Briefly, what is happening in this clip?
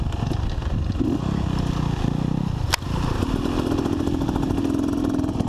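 Dirt bike engine heard from the rider's own bike on a rough trail, revving up and down with the throttle amid rattle from the bike.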